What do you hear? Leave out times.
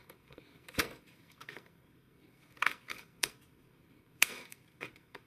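Plastic screen bezel of a Samsung laptop being pried off the display lid with a plastic card: a series of sharp, irregular snaps as the stiff plastic latches release one by one.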